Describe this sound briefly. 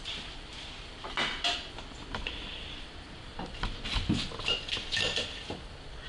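Metal tongs and a knife clinking and scraping on a ceramic plate as a deep-fried battered fish fillet is set down and cut open: a handful of sharp, separate clinks.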